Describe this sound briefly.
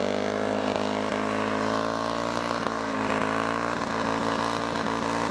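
Speedway motorcycle engine running hard on an ice track.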